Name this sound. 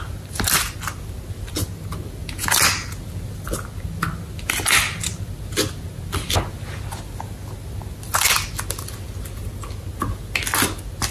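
plastic mold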